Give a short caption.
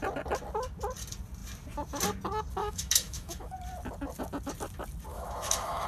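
Domestic hens clucking in quick runs of short clucks.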